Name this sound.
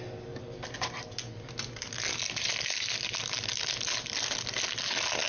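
booster pack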